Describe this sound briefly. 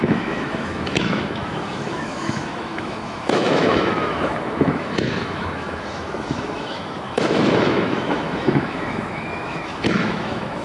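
Aerial firework shells bursting.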